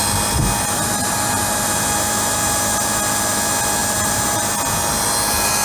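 SeaStar Power Purge Junior electric pump running steadily with a hum and whine, pushing oil through the hydraulic steering to bleed the air out. A small knock about half a second in.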